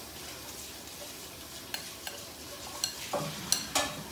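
Metal spoon stirring a thick blended sauce in a ceramic bowl, with a few short clinks and scrapes against the bowl in the second half, the loudest near the end.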